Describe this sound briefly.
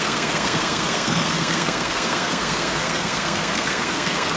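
Steady rush of creek water spilling over a small drop.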